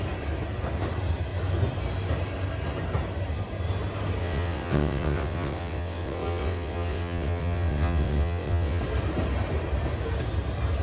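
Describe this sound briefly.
Freight cars of a long manifest freight train rolling past.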